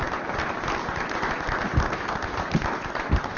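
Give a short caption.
A roomful of people applauding loudly and steadily: dense, sustained clapping from a seated audience.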